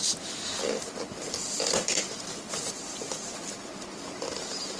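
A cardboard toy box being handled and opened by hand, its taped flap worked loose: light rustling and scraping of cardboard, with sharp clicks about two seconds in and again near the end.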